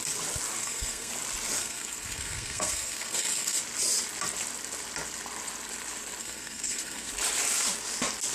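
Ground beef, onion and spinach sizzling in a frying pan while being stirred with a slotted plastic spatula, with a steady hiss and occasional sharp clacks of the spatula against the pan, several in quick succession near the end.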